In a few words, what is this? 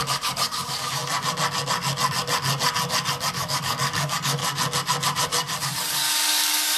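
file and sandpaper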